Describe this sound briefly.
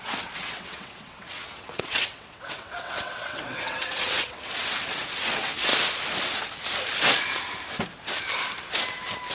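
Wooden pallets and boards being handled and shifted, giving repeated irregular knocks and clatter of wood on wood.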